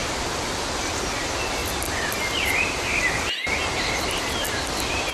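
Outdoor nature ambience: a steady hiss with small birds chirping, the chirps busiest about three seconds in. It drops out for a moment a little later and then cuts off suddenly just before the end.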